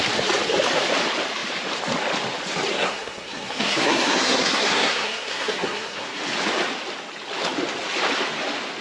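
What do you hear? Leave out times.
Small waves washing onto a sandy beach.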